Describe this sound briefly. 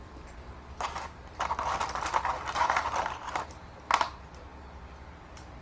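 Paper crinkling and rustling as a hand digs fries out of a McDonald's paper fry carton.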